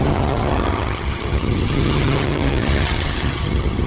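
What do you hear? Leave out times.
Strong wind buffeting the microphone over surf breaking on a shingle beach, the gusts swelling and easing.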